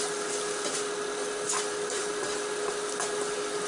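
A spatula stirring green beans and potatoes in a wok, with a few sharp clicks where it knocks against the wok, over a steady hum.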